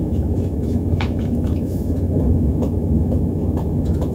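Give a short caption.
Cat eating from a small bowl.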